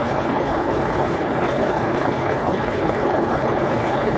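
Heavy vehicle engine running steadily.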